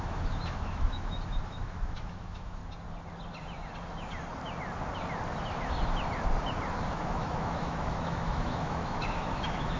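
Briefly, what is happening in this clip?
Birds chirping in the open air.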